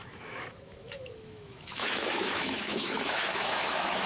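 A thick stream of water poured into a plastic toy dump truck's bed, splashing onto the gravel and puddle. It starts suddenly about two seconds in and then runs steadily and loudly.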